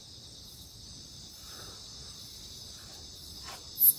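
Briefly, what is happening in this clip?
A steady chorus of night insects such as crickets.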